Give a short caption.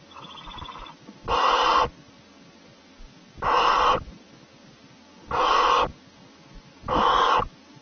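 Barn owl owlets giving their hoarse, hissing food-begging 'snore' calls.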